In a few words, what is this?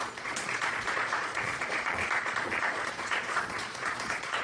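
applause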